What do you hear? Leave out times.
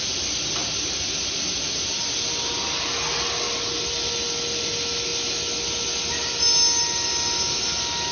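A machine running with a steady, loud rushing hiss.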